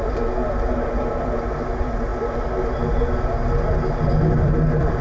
Tallinn, Baltijaam railside fence - Tallinn, Baltijaam railside fence (recorded w/ kessu karu)
hidden sounds, resonance inside two sections of a metal fence along tracks at Tallinns main train station